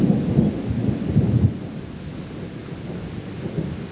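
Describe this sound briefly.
Thunder rolling over steady rain.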